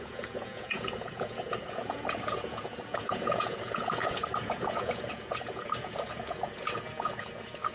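Mutton curry gravy simmering in an open aluminium pot, bubbling with faint, irregular small pops.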